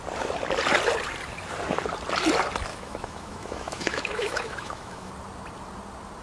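Wading steps through shallow pond water, four soft sloshes about a second and a half apart.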